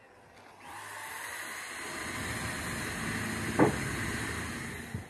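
Cordless drill running steadily for about four seconds, drilling at a solar panel's mounting frame, with one sharp crack partway through before it stops suddenly.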